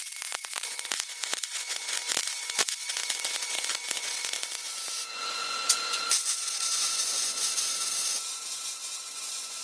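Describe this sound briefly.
A run of metal-shop work sounds on a steel smoker.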